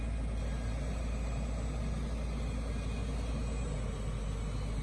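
Diesel engine of a Volvo EW205 wheeled excavator running steadily with a deep, even rumble.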